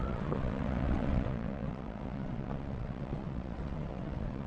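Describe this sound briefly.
Steady rushing noise, heaviest in the low end, from wind buffeting the camera microphone, with a few light knocks of footsteps on a wooden boardwalk.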